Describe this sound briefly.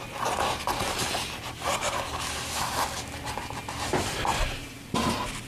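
Cardboard watch box and paper booklet being handled: scattered rustles and scrapes with a few light taps.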